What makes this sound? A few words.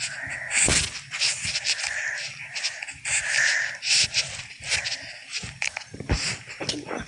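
fabric rustling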